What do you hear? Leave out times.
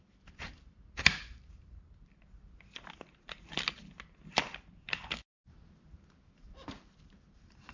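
Pet stroller being assembled by hand: scattered clicks and knocks as the plastic wheels and metal frame parts are handled and fitted.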